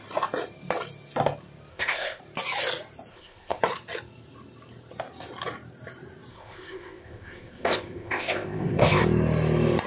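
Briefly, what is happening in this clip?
Metal spatula scraping and clinking against a wok while stir-frying raw pork and offal.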